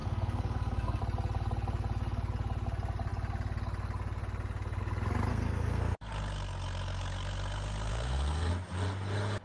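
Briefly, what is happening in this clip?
Small electric motors of miniature DIY model tractors running through their gearing.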